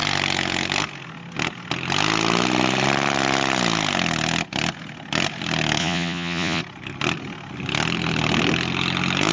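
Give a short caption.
Kubota L3608 tractor's three-cylinder diesel engine with a loud racing exhaust pipe, revved up and down again and again as it works pushing earth.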